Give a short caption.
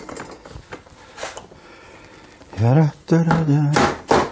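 Steel tubes of a table saw's folding stand clinking and knocking against each other and the saw's base as they are fitted together, in a run of irregular sharp clanks.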